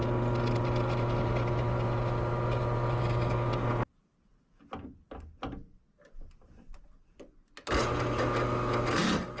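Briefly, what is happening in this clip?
Electric drill running steadily as it bores a pilot hole in an aluminium plate.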